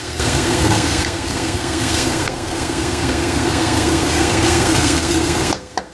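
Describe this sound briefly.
Stir-frying in a wok: sliced onions, chillies and curry leaves sizzle in hot oil while a wooden spatula scrapes and taps the pan.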